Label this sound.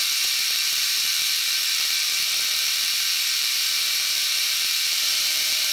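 milling machine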